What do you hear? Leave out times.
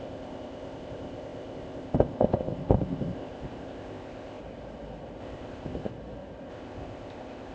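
City street traffic on wet roads: a steady low rumble of engines and tyres.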